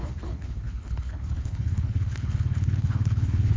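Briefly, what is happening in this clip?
A group of rabbits chewing and tearing fresh leafy greens: many small crisp crunching clicks, over a steady low rumble.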